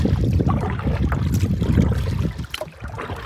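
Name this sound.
wind, water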